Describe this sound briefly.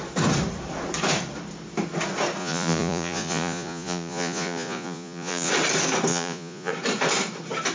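Irregular knocks, clinks and rattles of hand tools being picked up, rummaged through and put down on a metal workshop bench, with several sharp knocks among them.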